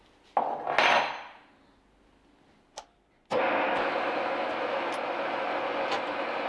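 Reiden milling machine's spindle switching on about three and a half seconds in and running steadily, with a boring head turning but not yet cutting. Before that there is a loud knock about half a second in and a short click just before the start.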